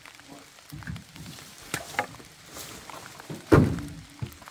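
Cut wooden logs knocking and thudding as they are handled and dropped onto a stacked load. There are a couple of light knocks about two seconds in and one loud thud about three and a half seconds in.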